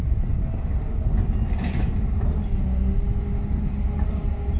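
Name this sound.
excavator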